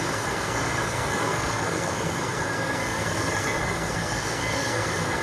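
Air ambulance helicopter running on the ground on its helipad: a steady turbine whine over the rotor noise, with no change in level.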